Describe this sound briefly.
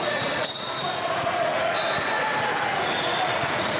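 Echoing din of a busy volleyball hall.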